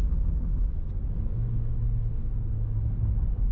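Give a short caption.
Car driving: a steady low rumble of road and engine noise.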